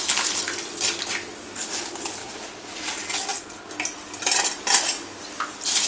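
Raw white rice dropped by the handful into a pot of simmering chicken stock, the grains pattering into the liquid and against the pan in a series of short noisy pours, several handfuls in turn.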